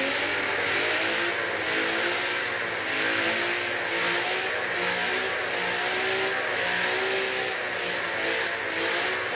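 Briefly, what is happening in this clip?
Air-cooled 87 cc model V12 engine running on methanol with 15% nitromethane, its speed rising and falling over and over.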